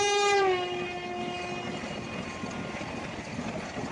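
Vande Bharat Express sounding its horn in one loud blast about two seconds long that drops in pitch partway through. The steady rush and rumble of the train running past follows.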